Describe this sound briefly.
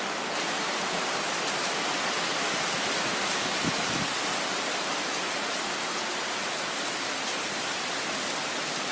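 Steady rain falling, an even hiss without let-up, with a few faint ticks of drops here and there.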